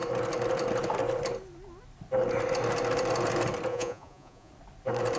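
Electric sewing machine stitching in three short runs of about two seconds each, a steady motor hum with rapid needle clicks, stopping briefly twice in between; the third run starts near the end.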